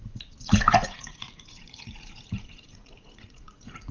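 A drink being poured: liquid splashing and trickling, loudest about a second in.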